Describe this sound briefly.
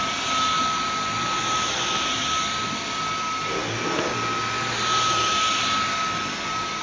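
Dyson V11 Torque Drive cordless stick vacuum running in auto mode at its higher carpet power, with a steady high motor whine.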